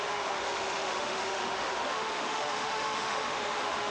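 Gray 550F CNC floor-type horizontal boring mill running, a loud steady machine hum with a whine held at one pitch.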